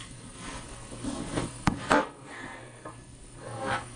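Rustling and light knocking of a person moving about and handling things, with two sharp clicks close together about two seconds in, over a low steady hum.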